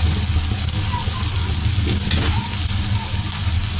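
Chopped onion and tomato masala sizzling in hot oil in a kadhai, with a wooden spoon stirring and scraping it. A few short knocks of the spoon against the pan, the sharpest a little past halfway.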